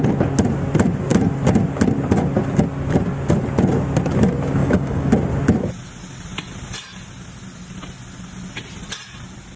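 Bamboo-splitting machine running with a steady low hum and rapid sharp clicking, about four clicks a second. About five and a half seconds in it gives way abruptly to a quieter noise with a few light taps, which cuts off near the end.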